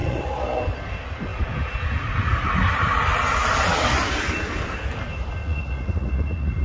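A distant diesel locomotive horn ending about half a second in, then a car driving past close by on the road, over a low steady rumble.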